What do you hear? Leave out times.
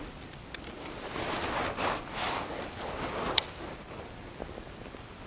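Close handling noise at the camera: a few hard knocks and clicks as a fishing rod and hand bump the kayak-mounted GoPro.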